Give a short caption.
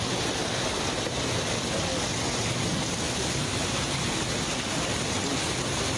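Loud, steady rushing noise of street traffic.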